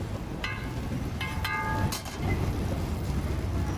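Steady low rumble of street traffic, with a few short ringing metallic clinks in the first two seconds and a sharp tap just after, from a metal spatula working roti on a flat steel griddle.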